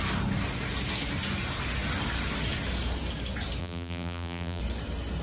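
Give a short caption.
Water running from a handheld shower head onto a dog's coat and the shower floor.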